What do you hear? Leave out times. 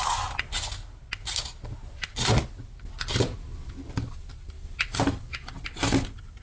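Small battery-powered RC stunt car driving and tumbling on a tabletop: its plastic body and wheels clatter and knock in irregular bursts as its motors run in spurts.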